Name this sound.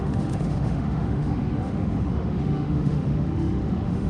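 plastic wrap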